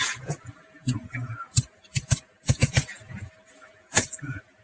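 Irregular sharp clicks and brief handling or rustling noises, about eight clicks in all with the loudest near the end, over a faint steady hum.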